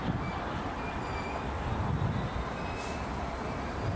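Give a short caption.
A convoy of Class 66 and Class 70 diesel locomotives passing slowly along a platform.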